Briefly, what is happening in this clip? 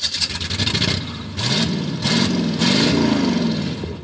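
Pickup truck engine under load on a rough desert track, revving up and easing off several times, with its pitch rising and falling.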